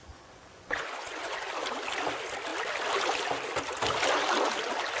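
A fork beating a raw egg in a small bowl: quick wet sloshing with light taps of the fork against the bowl. It starts about a second in and grows louder.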